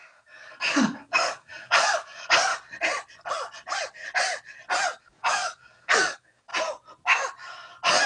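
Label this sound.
woman's voice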